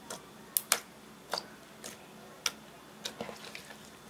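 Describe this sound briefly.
Sticky clear slime tinted neon pink with eyeshadow, poked and pressed by fingertips, giving about a dozen sharp, irregular clicks and pops over a faint steady hum.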